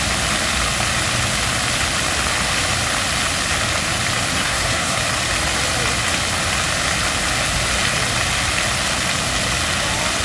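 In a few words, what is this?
water fountain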